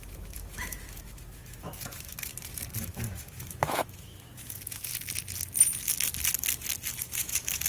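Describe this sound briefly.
Rustling and crackling with many small clicks: fabric and handling noise close to the microphone as kittens move about on blankets.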